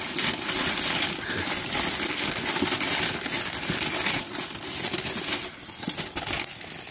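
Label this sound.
packing paper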